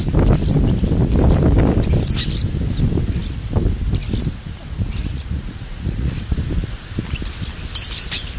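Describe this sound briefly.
Songbirds, among them European starlings, chirping in short high calls scattered throughout, over low thumps and rustling close to the microphone that come and go in surges.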